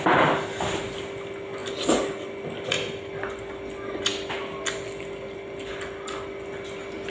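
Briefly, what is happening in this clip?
Bowls and dishes knocking and clinking on a table as people eat by hand.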